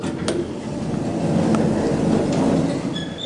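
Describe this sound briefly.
Elevator door mechanism: sharp clicks as the call button is pressed and the door releases.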